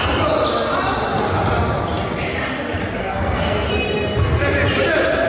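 Badminton doubles rally in a large hall: rackets hitting the shuttlecock and players' footwork on the court, with voices in the background.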